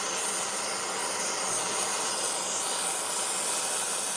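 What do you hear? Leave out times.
Gas blowtorch running steadily with a loud, even rush of burning gas, its flame heating a brass joint for soldering.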